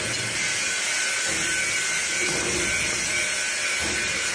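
TIG (argon) welding arc burning with a steady hiss and a thin, constant high whine.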